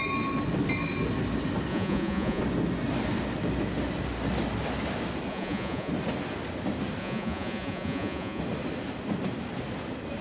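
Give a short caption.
Norfolk Southern diesel freight train approaching and passing.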